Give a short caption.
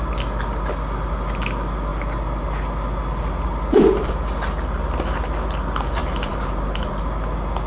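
Someone eating a McFlurry with a plastic spoon: faint clicks of the spoon stirring and scraping in the paper cup and quiet chewing of crunchy biscuit pieces, over a steady low hum.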